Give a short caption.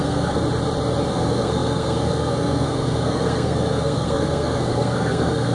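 Flatbed tow truck's engine idling steadily while it powers the hydraulics of the tilting bed.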